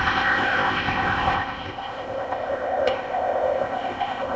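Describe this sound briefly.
Motorized treadmill running: motor whine and belt noise.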